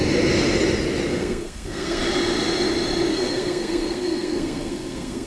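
A woman breathing slowly and faintly: one breath of about two seconds, then a longer one of about three and a half seconds.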